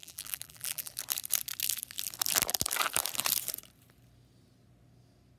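Candy wrapper crinkling as a chocolate ball is unwrapped by hand: dense crackling that grows louder and stops suddenly about three and a half seconds in.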